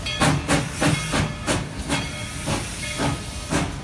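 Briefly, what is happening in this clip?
Narrow-gauge steam locomotive working hard as it pulls a train away.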